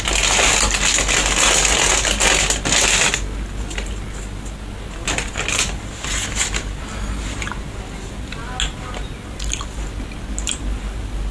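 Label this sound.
plastic wrapper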